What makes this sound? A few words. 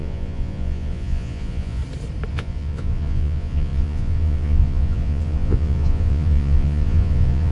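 car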